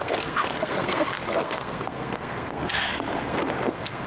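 A plastic squeegee and fingers working wet paint protection film onto a car's side mirror cap: irregular short squeaks and rubbing of plastic on wet film, with crinkling of the loose film.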